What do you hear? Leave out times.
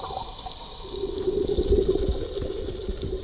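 Scuba diver's regulator breathing underwater.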